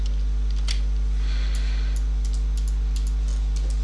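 Scattered clicks from a computer keyboard and mouse, more of them in the second half, over a steady low electrical hum.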